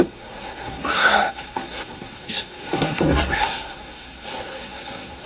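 Knocks, rustling and clunks of things being handled in an open car trunk, with a heavier thud about three seconds in.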